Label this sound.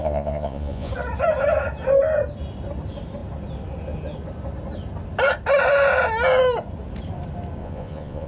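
rooster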